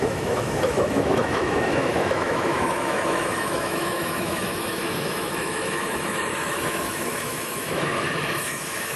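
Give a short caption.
Welsh Highland Railway NGG16 Garratt steam locomotive No. 143 running into the station, growing steadily louder as it approaches and passes.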